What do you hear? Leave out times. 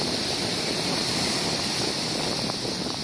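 Steady wind buffeting the microphone over the rush of the sea.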